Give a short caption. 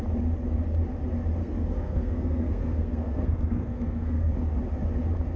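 Steady low rumble of wind and road noise from riding in a bicycle criterium race.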